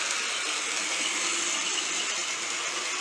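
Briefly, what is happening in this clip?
Rivarossi Boston & Albany Hudson model steam locomotive running along the track.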